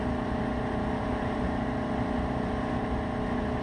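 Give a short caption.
Wake boat's inboard engine running steadily under way, mixed with the rush of water churning in its wake.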